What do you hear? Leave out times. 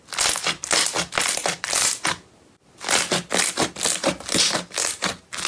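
Hands squeezing, pressing and kneading slime, making fast runs of crackling, popping clicks as air pockets burst.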